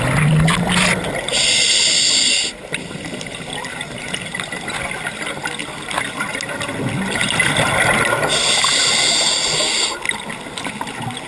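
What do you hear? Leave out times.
Scuba diver's regulator exhausting bubbles underwater.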